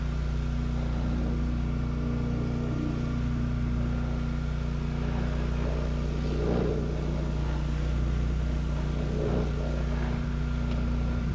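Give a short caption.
Gas pressure washer's engine running steadily.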